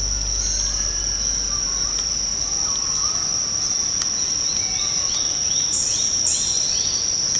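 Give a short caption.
Tropical forest ambience: insects keep up one steady high-pitched note.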